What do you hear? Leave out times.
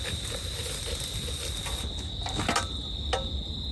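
A steady high-pitched insect call runs throughout.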